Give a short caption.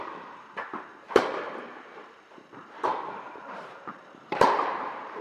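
A tennis rally on an indoor court: rackets striking the ball and the ball bouncing, sharp pops at irregular intervals, each echoing through the hall.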